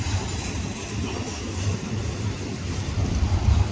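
A loaded unit coil train of steel-coil railcars rolling past on a curve, a steady low rumble of wheels on rail.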